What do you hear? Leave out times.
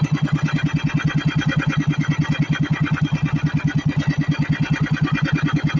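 Small outrigger boat's engine running steadily at a constant speed, with a fast, even putter.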